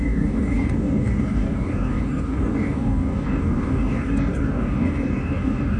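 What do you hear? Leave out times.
Airbus A320's jet engines spooling up to takeoff thrust, heard from inside the cabin.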